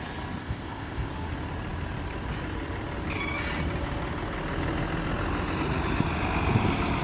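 City bus engine running at low speed as the bus drives past, with a short hiss of compressed air from its air brakes about three and a half seconds in. The engine note rises slightly near the end as the bus pulls away.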